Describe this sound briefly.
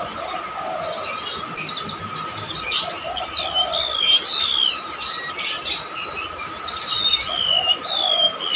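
Golden-bellied gerygone singing: runs of high, shrill whistled notes, each sliding downward, repeated again and again with short pauses.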